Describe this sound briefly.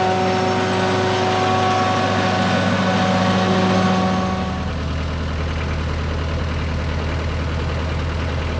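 Altec WC126A wood chipper's Kubota V2203-M diesel engine running at a steady speed.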